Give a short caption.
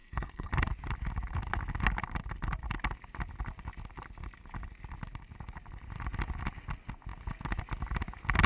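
Mountain bike riding fast over a rocky desert dirt trail: wind rumbling on the camera microphone, with the tyres crunching over gravel and frequent knocks and rattles as the bike hits bumps.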